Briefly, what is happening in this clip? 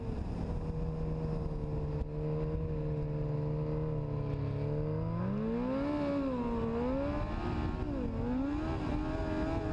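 Yamaha Apex snowmobile's four-stroke four-cylinder engine running under way, its pitch rising and falling again and again with the throttle.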